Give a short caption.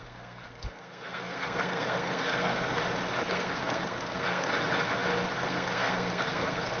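Metal lathe running while a twist drill in the tailstock chuck cuts into a spinning aluminium workpiece.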